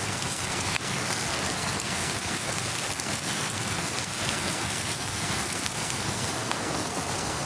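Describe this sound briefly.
Whole chicken and orange wedges sizzling on a hot grill grate over an open wood fire.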